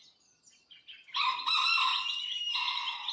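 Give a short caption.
Mixed songbirds in an aviary chirping and twittering in quick, busy bouts with short pauses between.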